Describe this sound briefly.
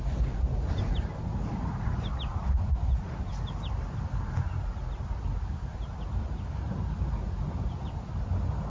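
Steady low wind rumble on the microphone with a few faint bird chirps.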